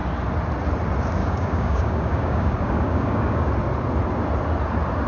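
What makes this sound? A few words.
ambient noise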